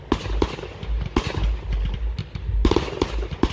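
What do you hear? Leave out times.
Aerial fireworks display.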